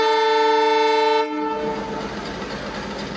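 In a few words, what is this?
diesel train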